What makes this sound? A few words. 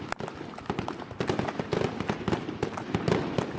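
applause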